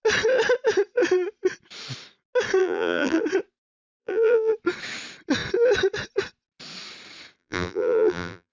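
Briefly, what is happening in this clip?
A person crying hard: wavering, sobbing wails broken by sharp gasping breaths, in short uneven bursts with brief silent gaps between them.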